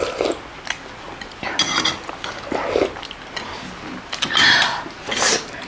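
Eating at a table of momo dumplings: scattered light clicks of utensils on dishes, with one sharp, loud click about three-quarters of the way in, followed by a short breathy noise.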